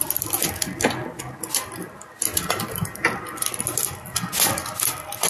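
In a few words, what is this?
wood fire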